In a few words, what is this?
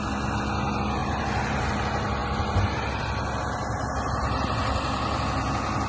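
dump truck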